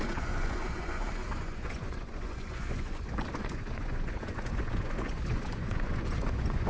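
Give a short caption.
Mountain bike riding down a dirt bike-park trail: steady wind rushing over the microphone over the rumble of the tyres, with many small rattles and knocks from the bike over rough ground.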